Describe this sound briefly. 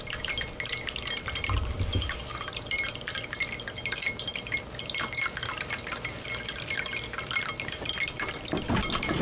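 Pet drinking fountain with water trickling and dripping into its bowl, a steady patter of small drips.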